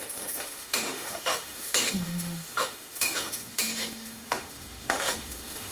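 Flat metal spatula scraping and knocking against a metal kadhai in repeated, uneven stirring strokes, over the steady sizzle of the curry cooking in the pan.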